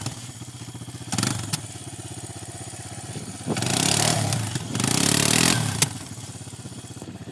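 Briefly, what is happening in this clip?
Quad bike engine revving in repeated bursts under heavy load.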